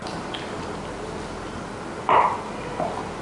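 A wooden spoon stirring tender boiled cow foot in its stock in a pot, over a steady low hiss, with one sharp knock about two seconds in.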